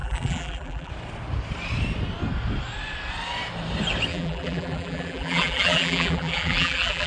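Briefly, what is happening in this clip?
Brushless electric motor of an MCD XR5 20S RC car whining, its pitch rising and falling over and over as the car accelerates and slows through turns.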